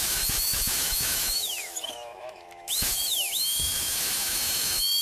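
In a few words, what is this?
power tool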